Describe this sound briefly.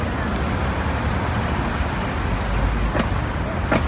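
Cars rolling slowly past with a steady low rumble of engines and tyres, in an open street-traffic ambience.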